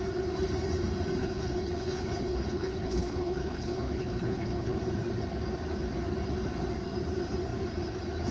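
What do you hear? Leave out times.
Covered hopper cars of a grain train rolling past at close range: a steady rumble of steel wheels on the rails, with a faint held whine over it and scattered light clicks.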